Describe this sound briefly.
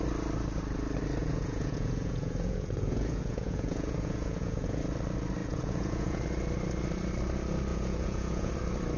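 Trials motorcycle engines running as they ride a rough trail, the pitch rising and falling over and over with the throttle.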